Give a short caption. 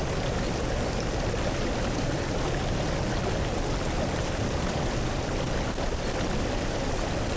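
A steady rushing noise like running water.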